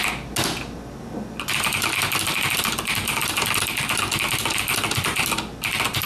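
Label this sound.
computer keyboard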